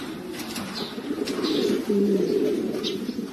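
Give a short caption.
Several domestic pigeons cooing together in a loft: overlapping low, throaty coos, some gliding downward, with frequent short sharp clicks mixed in.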